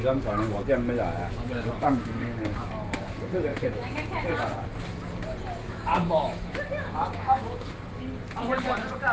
Shífēn St, New Taipei City - soundwalk